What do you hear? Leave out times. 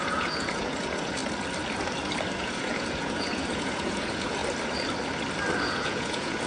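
Steady trickling, running water.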